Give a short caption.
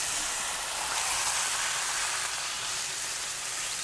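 Broth being poured in a steady stream into a hot Dutch oven of fried onions and pork, splashing and sizzling as it hits the pan.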